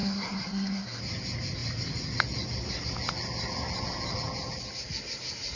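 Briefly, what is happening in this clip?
Insects chirring in summer vegetation: a steady, high-pitched, finely pulsing chorus.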